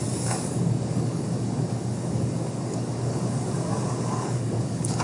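A steel ruler slides across a sheet of drafting paper, with a short rub at the start and a louder, longer scrape near the end as it is pushed up the sheet. A steady low hum sits underneath.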